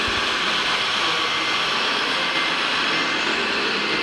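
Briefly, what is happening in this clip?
Radio-controlled MAN three-axle model tipper truck running with a steady whine that wavers in pitch, as its hydraulics raise the loaded tipper body.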